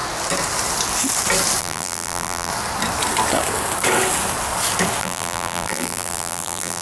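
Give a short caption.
Lamb shoulder chops sizzling steadily on a wire grill grate over coals. About eight sharp clicks of metal tongs knocking on the grate are scattered through it as the chops are turned.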